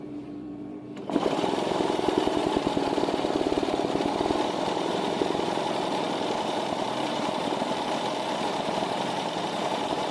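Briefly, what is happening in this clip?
Electric sewing machine stitching free-motion embroidery, running fast in bursts: a short run, a brief stop.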